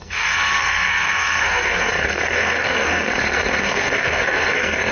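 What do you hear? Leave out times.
Saker mini cordless electric chainsaw with a 4-inch bar and 20-volt battery, its chain cutting hard into a fallen pine log.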